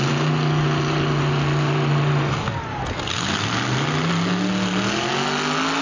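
Demolition-derby pickup truck engine revving hard with a steady pitch, then dropping off about two and a half seconds in and climbing steadily again as the truck accelerates across the mud.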